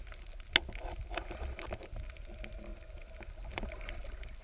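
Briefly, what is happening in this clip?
Muffled underwater sound from a submerged camera moving over a reef.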